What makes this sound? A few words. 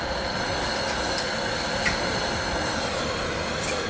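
gas torch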